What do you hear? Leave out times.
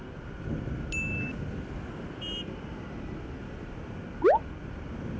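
Steady running noise of a motorcycle under way on a highway: engine, tyres and wind on the microphone mixed together.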